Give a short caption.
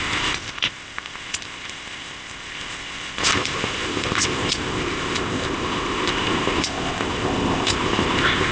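Wood campfire crackling: scattered sharp pops over a faint steady hiss.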